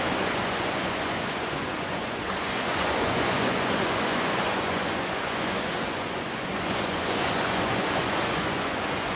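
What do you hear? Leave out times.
Sea waves washing in among rocks on a beach.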